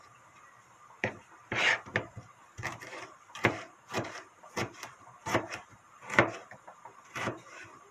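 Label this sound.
kitchen utensils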